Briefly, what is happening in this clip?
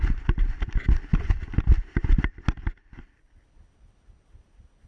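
Dog bounding through deep snow, heard from a camera strapped to its harness.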